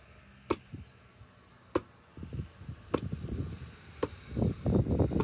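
Ceramic knife blade striking hard wood: five sharp knocks about a second apart, with crackling and rustling between the strikes from about two and a half seconds in.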